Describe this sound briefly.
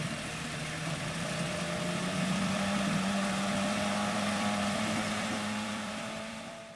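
Vintage Mercury two-stroke outboard motor running just after starting.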